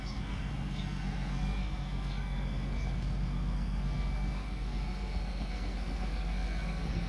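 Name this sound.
wheel loader engine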